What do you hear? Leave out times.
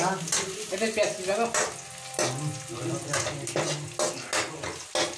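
Metal spatula scraping and clinking against a steel kadai as sliced onions are stirred while frying in oil, with repeated sharp clinks over a steady sizzle.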